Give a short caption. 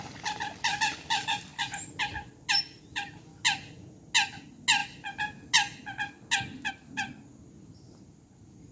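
Eurasian coots calling.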